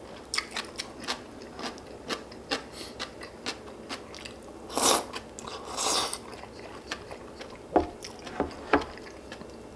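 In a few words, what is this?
chewing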